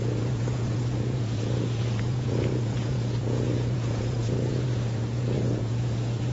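Ginger cat purring as it is stroked, the purr swelling and easing about once a second with each breath, over a steady low hum.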